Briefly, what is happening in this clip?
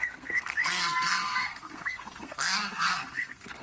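Domestic goose honking again and again in loud, harsh calls, one after another: an agitated goose, unhappy with the ducks and chickens around it.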